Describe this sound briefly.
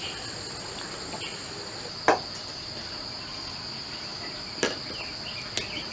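Insects trilling steadily in a continuous high-pitched drone.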